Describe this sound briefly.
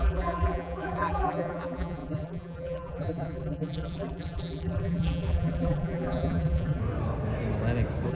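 Indistinct voices of volleyball players talking in a large, echoing gym, with scattered sharp knocks of balls bouncing on the hardwood court.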